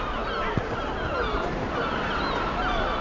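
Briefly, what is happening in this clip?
A flock of gulls calling over one another, many squealing calls overlapping, over a low rush of surf.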